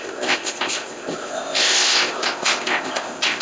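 Things being rummaged through and moved in a small storage closet: rustling, scraping and scattered knocks and clicks, with a longer, louder rustle about one and a half seconds in.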